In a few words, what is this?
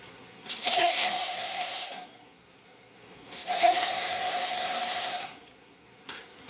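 spray gun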